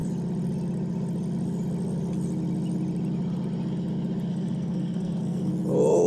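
Fishing boat's engine running steadily with an even low hum. A brief louder sound breaks in about five and a half seconds in.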